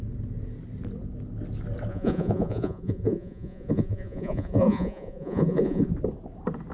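Plastic kayak hull scraping and knocking on shoreline gravel as a person climbs in and sits down, with irregular clunks and scrapes through the second half.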